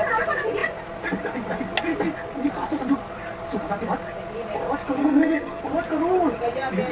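Crickets chirping: a continuous high trill with short, evenly spaced chirps about twice a second, in runs with brief pauses. Indistinct voice sounds run underneath.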